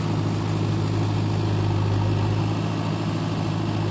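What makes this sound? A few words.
engine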